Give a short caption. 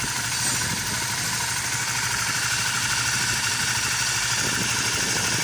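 Honda RS150's single-cylinder engine idling steadily, freshly fitted with a manual cam chain tensioner meant to cure the rattle of the stock automatic tensioner.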